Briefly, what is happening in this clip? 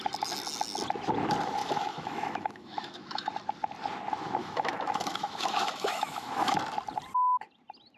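Shimano Sedona spinning reel clicking and whirring as a bass is fought to the kayak, with water splashing at the surface.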